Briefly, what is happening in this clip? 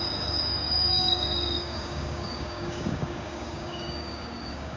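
Metrolink bilevel passenger coaches rolling past on steel rails.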